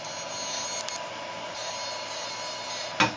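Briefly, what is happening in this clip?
Small water-cooled TIG torch welding a stainless steel exhaust pipe: a steady hiss from the arc, broken by a few sharp clicks and knocks.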